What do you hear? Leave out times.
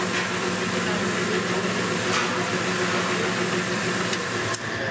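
Motorized target carrier of an indoor shooting range running steadily as it carries a paper target downrange, a continuous mechanical hum.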